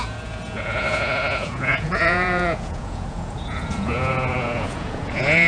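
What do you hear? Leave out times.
Sheep bleating: about a dozen separate quavering calls, some deeper and some higher-pitched, with short pauses between them.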